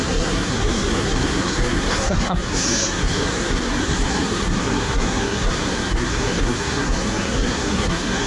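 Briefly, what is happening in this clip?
Wind buffeting the microphone over fast-flowing river water.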